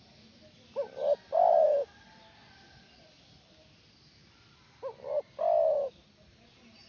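Spotted dove cooing: two calls about four seconds apart, each made of two quick short notes followed by a longer note.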